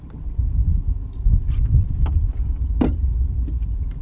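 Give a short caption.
Low wind rumble on the microphone, with a few sharp knocks and clatter from a kokanee being netted and brought aboard an aluminum fishing boat.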